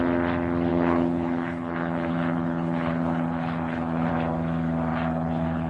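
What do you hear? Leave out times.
Cessna 172 Skyhawk single-engine propeller plane flying overhead.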